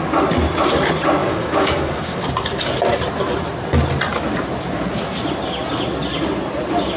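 Cardboard box opened by hand, its lid and insert clicking and rustling, followed by the paper manual rustling as it is lifted out. Faint short bird chirps come in during the second half.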